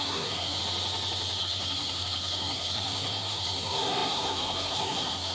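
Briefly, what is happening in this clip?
Several Indian Railways EMD WDx4D diesel locomotives, with 16-cylinder two-stroke engines, running past together: a steady engine drone under a high turbocharger whine of the jet-engine kind.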